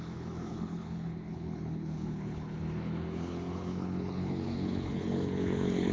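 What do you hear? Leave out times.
Quarter midget race car's small single-cylinder Animal-class engine running laps.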